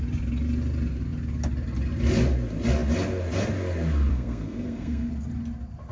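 Honda Civic's engine running just after a start, idling, then revved up and back down a few times in the middle before settling again.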